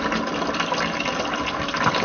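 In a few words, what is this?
pouring water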